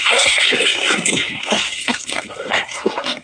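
Shallow water sloshing and splashing around legs wading out through it, with small drips and ticks, dying away near the end.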